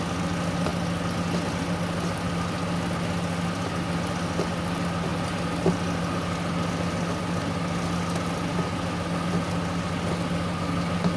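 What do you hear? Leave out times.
A steady low machine hum with a fainter higher tone over it, and a few faint clicks.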